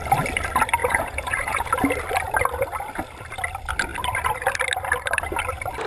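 River water gurgling and bubbling close around a camera held in the water, full of quick bubbly pops over a low rumble. Near the end it gives way to a more even rush of stream water.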